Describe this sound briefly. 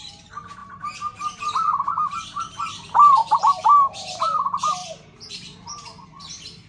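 Zebra dove (perkutut) cooing.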